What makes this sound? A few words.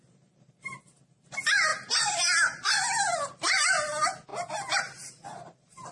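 puppy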